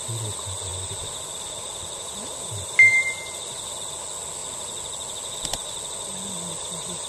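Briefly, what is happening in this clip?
Outdoor ambience: a steady high-pitched drone with a few short bird calls.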